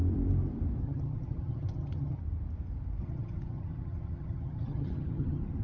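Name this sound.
traffic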